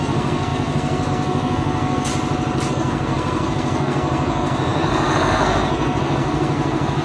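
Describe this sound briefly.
Diesel engine of an Indian Railways OHE inspection tower car running steadily, with a few sharp clicks along the way.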